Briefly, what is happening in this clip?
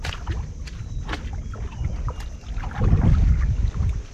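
Shallow river water splashing and sloshing as people wade and haul a fishing net through it.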